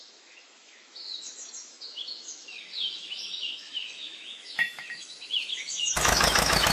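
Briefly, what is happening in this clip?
Miniature diesel engine driving a small water pump, running fast with a rapid, steady putter.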